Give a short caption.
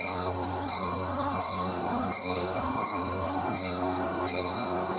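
Erie-heritage GP40PH-2B diesel locomotive pulling an NJ Transit commuter train into the station. The engine's drone grows louder as it approaches, while a regular bell-like ringing and evenly spaced wheel clicks over the rail joints run for the first two-thirds.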